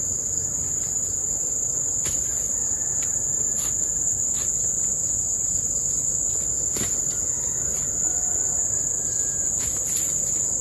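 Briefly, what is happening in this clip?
A steady high-pitched insect drone runs throughout. Over it come scattered dull knocks of a hoe chopping into soil.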